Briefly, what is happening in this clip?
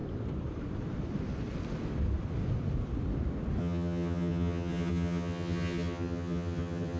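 Ocean surf breaking and washing against jetty boulders, with wind buffeting the microphone.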